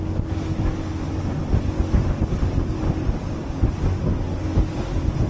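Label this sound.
boat engine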